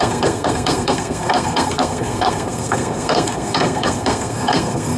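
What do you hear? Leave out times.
Steel blade held in a honing jig, stroked back and forth on a fine diamond sharpening plate: a steady gritty rasp with a quick run of sharp ticks from the strokes, honing the micro bevel.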